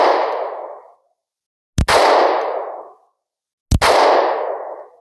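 SCCY CPX-2 9mm pistol firing hot surplus ammunition: three shots about two seconds apart, each a sharp report followed by about a second of echo dying away.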